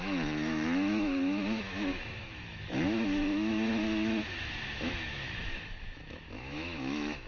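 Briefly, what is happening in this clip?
Motocross dirt bike engine heard from on the bike, revving hard in repeated bursts of throttle, each rising and falling in pitch through the gears, with lulls off the throttle between them.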